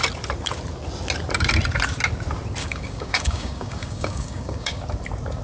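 Chopsticks and a fork clicking and scraping against ceramic plates and bowls as food is picked up from shared dishes, a scatter of light, irregular clicks with two sharper ones around two seconds in and near the end.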